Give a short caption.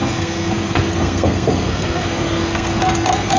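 A spoon clinks against a steel bowl as eggs are beaten, with butter sizzling in a frying pan underneath.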